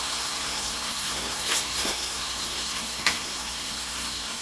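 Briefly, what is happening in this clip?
Taco meat sizzling in a skillet, a steady hiss, with a few sharp clicks as it is stirred in the pan.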